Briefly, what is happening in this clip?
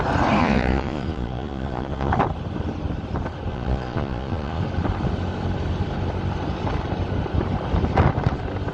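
Motorcycle engine running steadily while riding at road speed.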